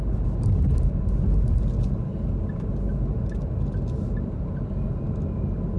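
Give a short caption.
Car driving through city traffic: a steady low rumble of engine and tyre noise with a low drone that comes and goes.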